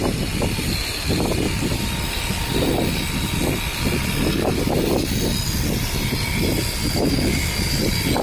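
Electric shearing handpiece running steadily as it cuts through an alpaca's fleece, a constant motor drone with irregular swells.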